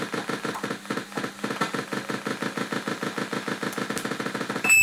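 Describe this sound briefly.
NDR-113 noise machine built on the SN76477 sound-generator chip, played by flicking its switches.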